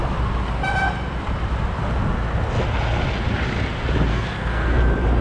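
Wind rumbling across the handlebar-mounted camera's microphone as the mountain bike rides along a road, with road and traffic noise underneath; the rumble grows stronger near the end. About half a second in there is a short, high pitched toot.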